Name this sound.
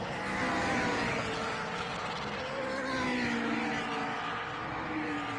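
race car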